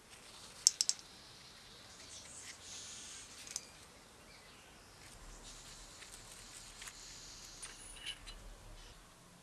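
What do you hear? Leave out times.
Hand tools on a small engine: a screwdriver prying, clicking and scraping against a steel shaft and its bearing, with small metal parts clinking and rattling and a few sharp knocks.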